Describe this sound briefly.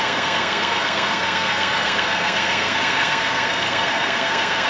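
Kioti NS6010 compact tractor's diesel engine running steadily.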